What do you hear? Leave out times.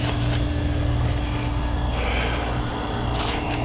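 Wind buffeting the phone's microphone, a low rumble that swells and eases, with a few handling clicks and bumps.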